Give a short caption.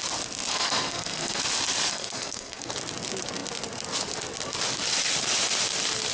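Small bonfire of dry leaves and twigs crackling, with many sharp snaps over a steady hiss.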